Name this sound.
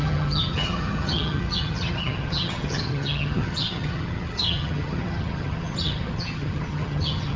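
bird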